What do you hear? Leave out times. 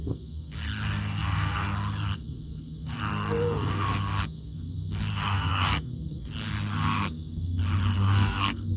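Electric nail drill running with a steady hum, its bit grinding against an acrylic nail in repeated short passes that start and stop. It is filing away lifted acrylic product.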